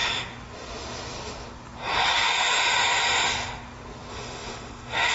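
A woman's slow, deliberate yoga breaths, soft and close to the microphone. One breath trails off just under half a second in, a longer one of about a second and a half comes in the middle, and another begins near the end.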